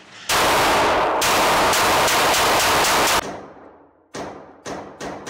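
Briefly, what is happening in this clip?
Rapid handgun fire in an indoor range, loud enough to overload the recording.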